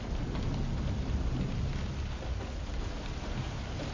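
Storm noise of wind and rain: a steady, heavy low rumble under a fainter hiss of rain.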